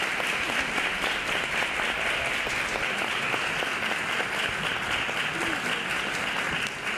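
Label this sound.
applause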